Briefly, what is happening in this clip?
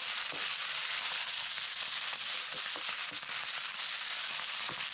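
Food frying in hot oil in a pan, a steady sizzling hiss with scattered small pops and crackles.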